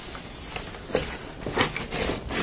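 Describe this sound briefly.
A large porous car sponge soaked in soapy water, squeezed and pressed by hand. It makes wet, crackling squelches that come in repeated surges.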